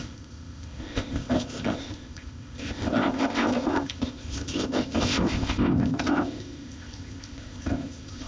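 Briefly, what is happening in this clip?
A knife and hands working snapping turtle meat on a plastic cutting board: scattered taps and knocks.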